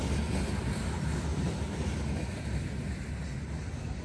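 Norfolk Southern freight train rolling past, a loud steady rumble of wheels on rail that eases slightly near the end.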